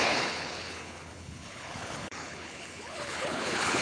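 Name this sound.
ocean waves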